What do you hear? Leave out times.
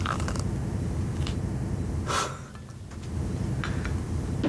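Light clinks of cutlery on a plate now and then during a meal.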